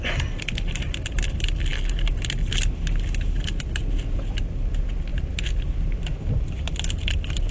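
Coins jingling and clicking in quick, irregular bursts as money is counted out to pay. Under them runs the steady low rumble of the moving passenger train.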